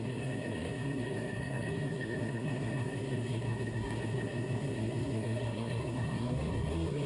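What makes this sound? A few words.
race car engine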